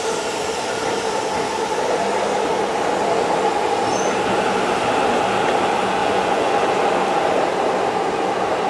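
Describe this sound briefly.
Seibu 30000 series electric commuter train running alongside the platform.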